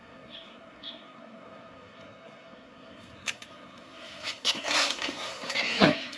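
Hands handling and smoothing a vinyl decal on a brake caliper: faint rustling and light clicks in the second half, with a louder rustle and thump about five and a half seconds in. A couple of faint bird chirps near the start.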